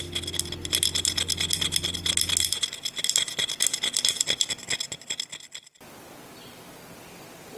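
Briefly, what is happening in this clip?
A black muddler rubbed quickly back and forth on a small metal grater, a fast run of rasping scrapes grating it down into fine black crumbs.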